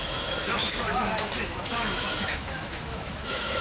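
Fire hose spraying water with a steady hiss that cuts out about halfway through and starts again near the end, with faint voices underneath.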